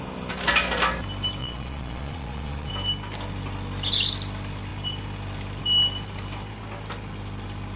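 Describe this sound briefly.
Kubota U17-3 mini excavator's diesel engine running steadily while the arm works.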